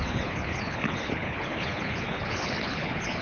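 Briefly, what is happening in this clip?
Outdoor park ambience: a steady background hiss with small birds chirping and trilling again and again throughout.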